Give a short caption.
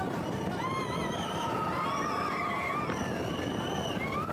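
Big Thunder Mountain Railroad mine-train roller coaster running along its track, a steady loud rattle and rumble mixed with rushing wind. Riders whoop and yell over it in long cries that rise and fall.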